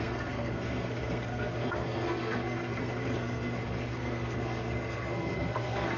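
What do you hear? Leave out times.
Drill press running steadily.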